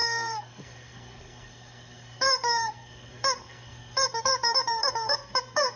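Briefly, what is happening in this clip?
Yellow rubber chicken squeeze toy squawking again and again as it is squeezed, each squawk rising and falling in pitch.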